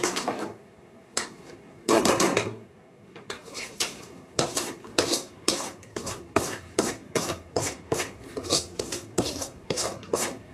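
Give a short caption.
Metal spoon scraping and tapping a metal pan as sautéed drumstick leaves are emptied out of it into a pot of rice.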